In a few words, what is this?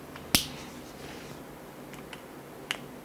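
bearing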